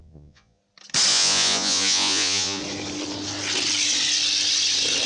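Electrical arc fault in a pole-mounted transformer substation's switchgear, starting suddenly about half a second in as the breaker is worked: a loud crackling roar with a deep mains buzz, lasting about four seconds and cutting off abruptly. It is the sound of a short circuit burning through the box.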